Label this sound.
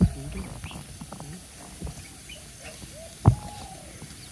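animal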